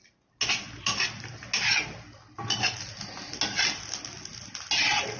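Metal spatula scraping and tapping on a black iron dosa griddle while folding an egg kalakki, in a series of short scrapes about one a second that begins about half a second in.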